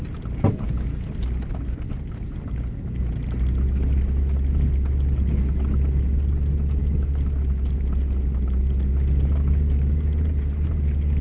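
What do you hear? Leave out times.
Subaru Baja's flat-four engine and tyres on a rough dirt forest road, heard from inside the cabin.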